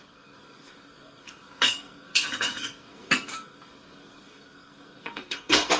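Metal pots, pans and cutlery being handled in a kitchen sink: bursts of sharp clinks and clanks about two seconds in, again around three seconds, and loudest near the end.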